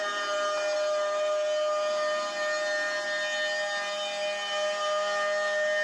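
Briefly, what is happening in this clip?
CNC router spindle running at speed as its bit mills a wooden frame: a loud, steady, high whine of one unchanging pitch with rasping cutting noise underneath.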